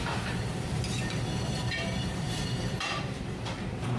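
Metal kitchen tongs clinking several times against a stainless steel sauté pan and a plate while food is lifted out and plated, the sharpest clink a little past two and a half seconds in, over a steady low hum.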